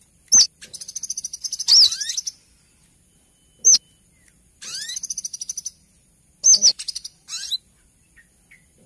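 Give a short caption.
Female brown-throated sunbird calls played as a lure to draw males.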